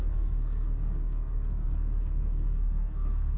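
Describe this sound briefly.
Truck driving on a dirt road: a steady low rumble of engine and road noise.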